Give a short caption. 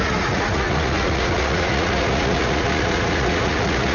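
Large inline multi-cylinder diesel engine running loud and steady with its valve covers off, the exposed rocker arms and valve springs adding a fast, even clatter over the deep engine beat.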